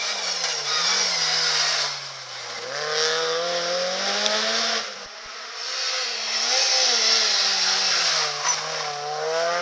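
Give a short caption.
Rally car engines revving hard, pitch climbing through each gear and dropping sharply on the shifts and on lifting for corners, first from a Renault Clio rally car.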